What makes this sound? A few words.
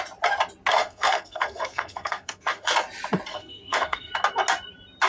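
plastic toy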